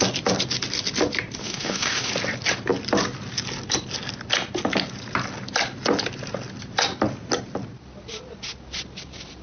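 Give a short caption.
Hands pressing and kneading slime, making rapid sticky clicks and pops.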